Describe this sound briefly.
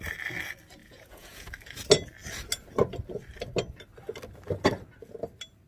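Irregular metallic clinks and clanks of hand tools and mower blade hardware being handled and set down while the blades are changed on a zero-turn mower.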